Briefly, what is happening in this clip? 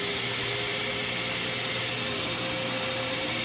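Shopsmith bandsaw running while cutting a circle in a wood round that is turned on a circle-cutting fixture's pivot pin.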